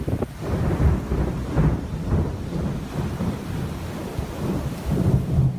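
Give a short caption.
Severe thunderstorm.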